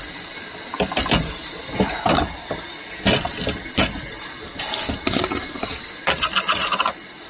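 Camp gear being handled: a string of sharp knocks and clanks, with a quick rattle near the end before it stops.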